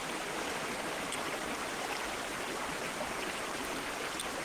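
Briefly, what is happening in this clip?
Steady rush of a running stream, an even hiss of flowing water without pauses.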